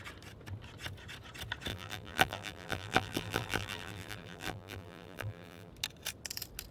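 Adventure Sworn bushcraft knife blade shaving thin curls off a dry, seasoned stick: an irregular series of short scraping strokes as the edge skims along the wood.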